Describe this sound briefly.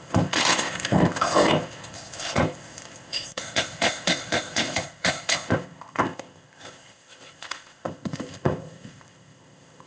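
Irregular metal clinks, taps and scrapes as hand tools pry, grip and pull parts out of the rusty housing of a Hitachi CB12VA2 saw being taken apart.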